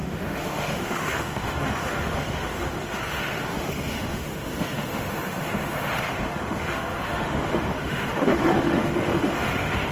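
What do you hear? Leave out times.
Diesel-electric locomotive CC203 0203, a GE V12 diesel, running under load with the steady rumble of the moving train.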